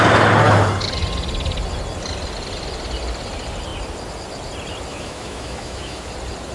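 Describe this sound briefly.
A car driving past on a highway.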